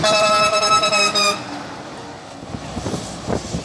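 Tractor-trailer horn sounding one steady blast about a second and a half long, then the truck's engine and road noise as it goes by.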